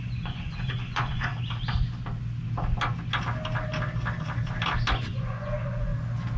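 Soapstone marker scratching and tapping in a quick run of short strokes against the painted steel UTV bed and bracket, with two faint held tones in the middle and a steady low hum under it.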